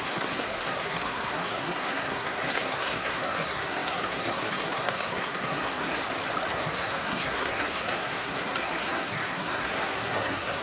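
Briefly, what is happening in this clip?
Shallow stream water running steadily over rocks, with a few brief clicks.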